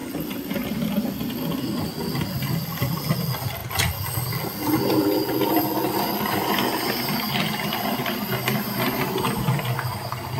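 00 gauge model Great Western tank locomotive and coaches running along the track: a steady low motor hum with light, irregular clicking of wheels on the rails, and one sharper click about four seconds in.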